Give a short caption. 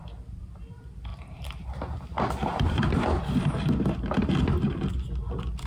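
Plastic action figures being handled and set down on a tabletop.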